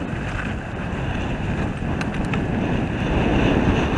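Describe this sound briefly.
Wind buffeting a camera microphone while skiing downhill, with skis hissing and scraping over packed snow.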